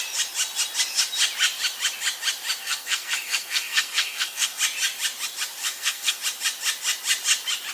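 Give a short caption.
Black woodpecker nestlings begging from inside the nest hole.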